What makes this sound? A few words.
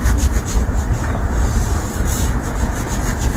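colored pencil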